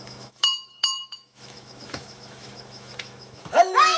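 Two bright, ringing clinks of a small hard object, about half a second apart, over a faint low hum. Near the end comes a short, louder sound that slides in pitch.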